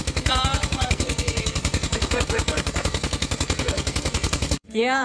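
Engine running steadily with a rapid, even putt, about a dozen beats a second; it cuts off suddenly about four and a half seconds in.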